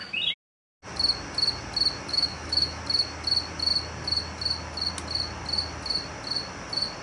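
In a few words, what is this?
cricket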